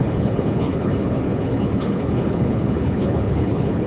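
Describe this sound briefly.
Steady engine and road noise of a truck driving at cruising speed, heard from inside the cab.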